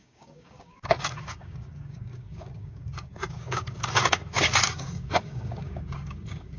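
Hard plastic toys knocking and scraping: a toy excavator's plastic bucket clacking against a plastic toy train carriage and loose plastic track pieces on sandy ground. The knocks come in quick clusters, densest about a second in and again around the middle. A low steady rumble comes in about a second in.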